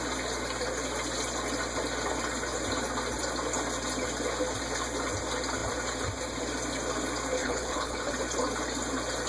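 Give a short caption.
Steady rush of moving water in an aquarium: the constant splashing and circulation of the tank's water, unchanging throughout.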